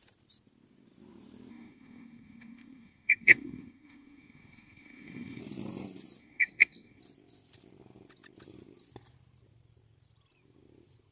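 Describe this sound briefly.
Yellow-vented bulbuls calling at the nest.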